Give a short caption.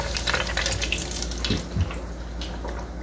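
Hot oil in an electric deep fryer bubbling and crackling around grit cakes just dropped in, a steady sizzle with fine pops.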